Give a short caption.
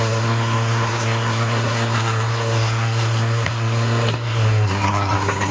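Crawler bulldozer's diesel engine running steadily under load.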